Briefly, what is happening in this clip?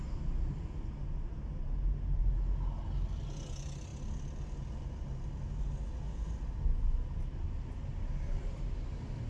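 Low rumble of a car driving in city traffic, heard from inside the car.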